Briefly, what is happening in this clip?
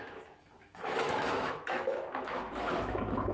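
Plastic baby bottles and their parts being handled in a plastic basin of water.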